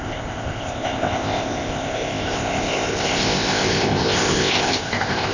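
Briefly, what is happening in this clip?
New York City subway train running past close by.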